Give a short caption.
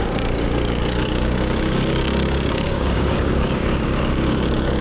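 Racing kart's engine running hard on the track, heard from the driver's seat.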